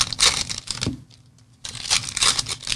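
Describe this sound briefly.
Trading-card pack wrappers being torn open and crinkled one after another.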